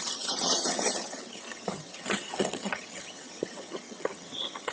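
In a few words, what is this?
plastic bag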